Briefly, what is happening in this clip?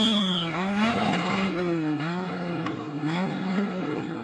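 BMW E30's engine revving up and down over and over under throttle while drifting.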